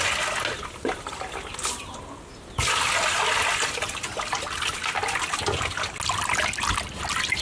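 Water poured from a plastic jug into a steel bowl of raw pork ribs, then splashing and sloshing as the ribs are rubbed and washed by hand. The pouring hiss comes at the start and again about three seconds in, with a short pause between.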